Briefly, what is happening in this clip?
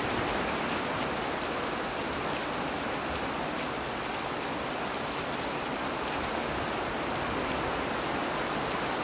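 Steady rain falling: an even hiss with no change in loudness, and a few faint ticks now and then.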